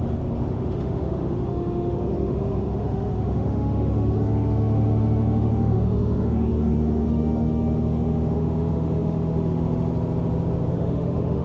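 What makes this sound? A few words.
bus engine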